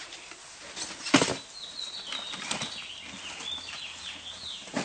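Handling noise of stiff clear plastic: rolled cutouts in plastic sleeves rustling and crackling, with one loud crackle about a second in and smaller ones later. Faint high twittering chirps run underneath in the middle.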